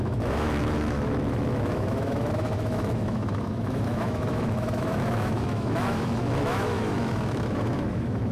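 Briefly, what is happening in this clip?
Several motorcycle engines revving loudly at close range, the pitch climbing and falling again and again.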